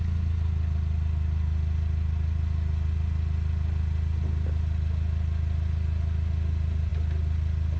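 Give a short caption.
The engine of the machine lifting the glass runs steadily with a low hum.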